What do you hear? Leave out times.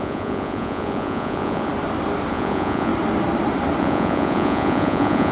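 Electric freight train of container and tank-container wagons rolling past.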